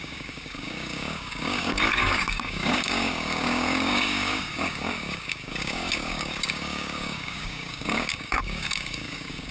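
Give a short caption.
Dirt bike engine revving up and down as it is ridden over a rough trail, with repeated sharp knocks and rattles from the bike over the bumps.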